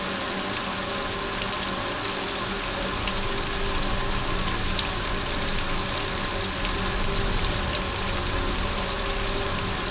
Vyžuonos, Lithuania, small dam
combined recording of small dam: omni and geophone
Utenos apskritis, Lietuva